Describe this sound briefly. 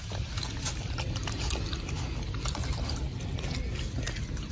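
A puppy eating wet, soupy food from a bowl: irregular wet smacking and clicking of its mouth, over a steady low rumble.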